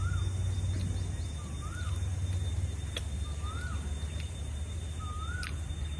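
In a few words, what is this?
crow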